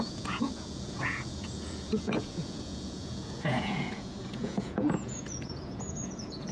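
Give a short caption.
Fast eating sounds.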